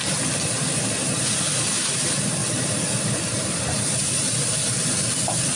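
Spice paste sizzling in a hot nonstick frying pan, a steady hiss that gets louder about three and a half seconds in as it is stirred with a spatula. The paste is being sautéed until it is fully cooked.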